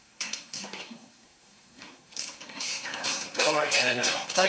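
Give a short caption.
Hand socket ratchet clicking in runs of quick strokes as a lag screw is driven through a bracket plate into a wooden wall block.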